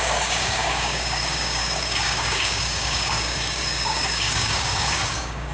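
Kitchen tap running into the sink, with a few light clinks, turned off about five seconds in.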